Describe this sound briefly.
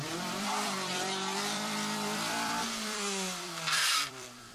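A car engine revving hard: its pitch climbs, holds.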